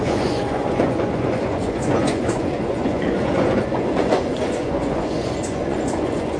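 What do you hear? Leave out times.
Argo Parahyangan passenger train running at speed, heard from inside the carriage: a steady rumble of wheels on rail with scattered, irregular clicks and knocks.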